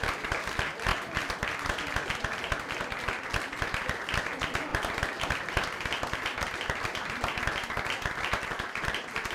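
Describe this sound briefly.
Audience applauding steadily, a dense patter of many hands clapping.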